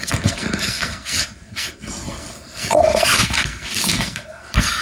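Fabric rubbing and rustling against the microphone as the phone is moved over cloth: scattered soft scrapes, a sharp click about three seconds in and a thump near the end.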